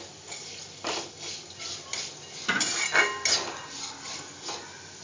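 Metal spatula scraping and clinking against a metal kadhai as crushed dry Maggi noodles are stirred and roasted in a little oil, in irregular strokes.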